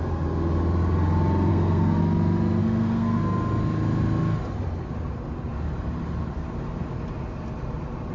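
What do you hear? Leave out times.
Porsche 356 B's 1582 cc flat-four engine with a non-original exhaust, heard from inside the cabin. It accelerates through two gears, rising in pitch each time.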